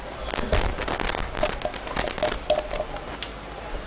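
Microphone stand being handled and repositioned: a string of irregular clicks and knocks picked up through the microphone.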